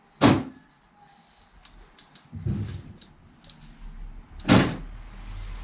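Workbench handling noise from a child's bicycle wheel and tools: two loud knocks about four seconds apart, with a duller thump and a few light clicks between them.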